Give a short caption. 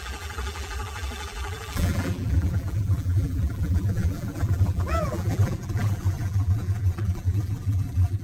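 A Ford Coyote 5.0 V8 on its first start-up after the swap.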